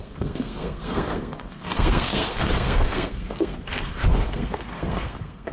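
Footsteps through dry grass close by: a rubber boot crunching and rustling the dry stalks, with three heavier steps about two, three and four seconds in.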